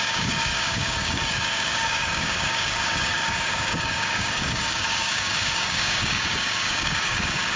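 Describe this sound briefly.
Hand-held Dremel rotary tool with a small cutting bit running steadily at high speed, cutting a groove along a coastal agave stalk.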